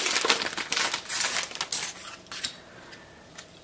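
A trading-card booster pack wrapper being torn open and crinkled: a quick run of crackling rustles that dies down after about two seconds.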